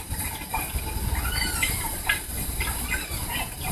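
Newborn kitten mewing, several short, thin cries.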